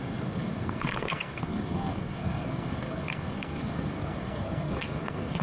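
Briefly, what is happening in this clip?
Insects chirring steadily in a high, even drone.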